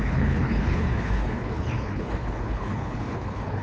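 Distant Boeing 777-200ER's Rolls-Royce Trent jet engines rumbling low and steady as the airliner climbs away, easing off slightly after a second or so.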